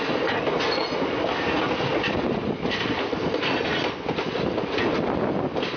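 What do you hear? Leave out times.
Train wheels rolling along the rails, clattering with many short, irregular knocks, heard close from the side of a moving carriage.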